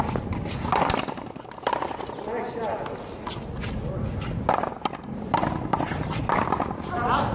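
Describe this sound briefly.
One-wall paddleball being hit: a series of sharp cracks at irregular intervals as the ball comes off solid paddles and the concrete wall, with short bits of players' voices between the hits.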